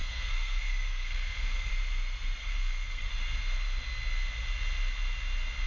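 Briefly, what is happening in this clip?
A North American F-100 Super Sabre's Pratt & Whitney J57 turbojet running steadily.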